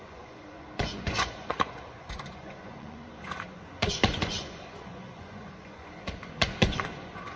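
Boxing gloves hitting a hanging heavy bag in short combinations of two to four sharp, thudding punches, with pauses between. The first punches land about a second in.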